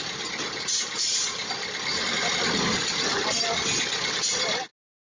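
Engine of a three-wheeled farm tipper truck running with its dump bed raised. Sharp clattering noises come about half a second in and twice more later, and the sound stops abruptly near the end.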